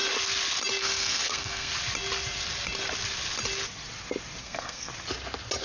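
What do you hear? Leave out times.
Chopped onion sizzling loudly in hot oil in a metal karai, stirred with a metal spatula that clinks and scrapes against the pan and sets it ringing.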